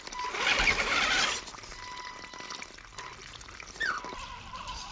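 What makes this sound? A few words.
RC truck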